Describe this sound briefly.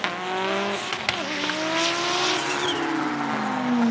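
Rally car engines revving hard on track, their pitch climbing and dropping again and again through gear changes as the cars pass, with short sharp cracks among the engine notes.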